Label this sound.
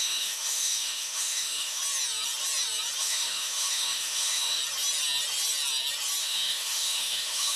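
angle grinder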